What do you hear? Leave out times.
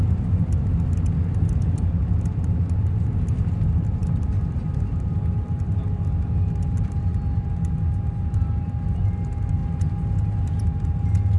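Cabin noise of an Airbus A321 rolling out on the runway after landing, its ground spoilers raised: a loud steady rumble from the wheels and engines.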